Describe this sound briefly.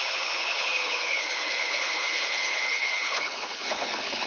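Electric drill driving a freshly sharpened hole saw through a wooden board.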